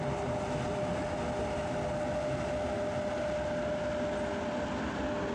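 EP1M electric locomotive pulling a passenger train out of the station at low speed and passing close by, giving a loud, steady hum with one clear, steady tone.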